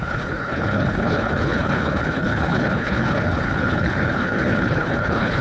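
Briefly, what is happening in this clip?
Kawasaki ER-6f parallel-twin engine running as the motorcycle is ridden along the road, mixed with wind rushing over the camera.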